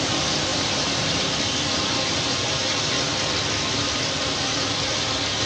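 Hot oil sizzling steadily in a large steel kadhai as battered chicken pieces deep-fry.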